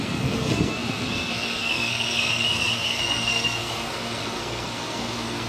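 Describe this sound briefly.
A series 7000 electric multiple unit pulling into the platform and braking to a stop. Its wheels knock over rail joints early on.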